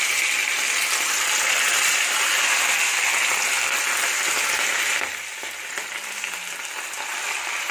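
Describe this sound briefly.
Spice-coated fish pieces deep-frying in hot oil in a frying pan.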